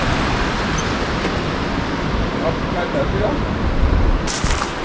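Steady rushing of water cascading down a rocky hillside. A low rumble of wind on the microphone swells about three and a half seconds in, and a few short clicks come near the end.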